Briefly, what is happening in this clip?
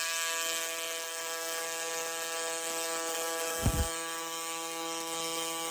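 AC TIG arc welding aluminum on a Miller Dynasty 280 set to a 165 Hz AC frequency.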